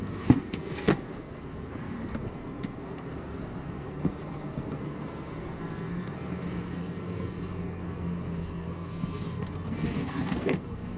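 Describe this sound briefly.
Ford Bronco crawling along an off-road trail: the engine runs steadily at low speed while the body and running gear give off scattered sharp clicks and knocks.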